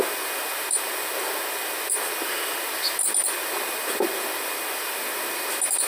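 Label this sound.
computer mouse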